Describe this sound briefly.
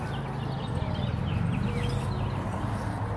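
Soft footfalls and rustling on a grass lawn with a low rumble from a hand-held phone being carried and jostled.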